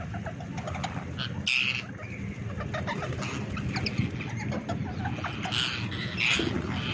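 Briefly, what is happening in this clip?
A flock of rose-ringed parakeets pecking at dried corn cobs, a patter of small clicks as they work the kernels.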